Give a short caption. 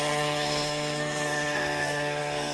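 Radio-controlled scale model Bell 47 helicopter in flight, its engine and rotor running at a steady pitch.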